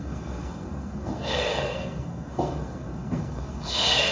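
A woman's forceful breaths out, one with each crunch: two exhalations, about one and a half seconds in and near the end, the second louder. Two faint knocks fall between them.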